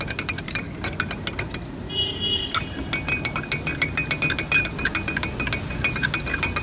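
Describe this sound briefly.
Metal teaspoon stirring sugar into glass mugs of tea, clinking quickly against the glass, which rings.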